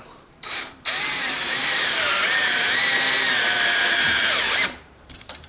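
Cordless drill running against a wooden board overhead for about four seconds, its motor whine wavering in pitch, then stopping suddenly, after a short blip just before.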